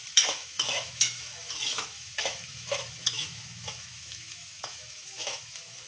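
Metal spatula scraping and stirring chopped onion and green chilli frying in oil in a non-stick pan, over a steady sizzle. The strokes come about twice a second and grow sparser and fainter in the last couple of seconds.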